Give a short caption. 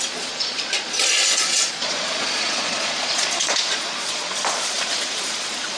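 Wooden chopsticks clicking against a plate and paper cups while eating.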